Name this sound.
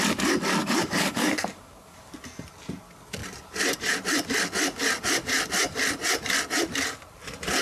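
hand saw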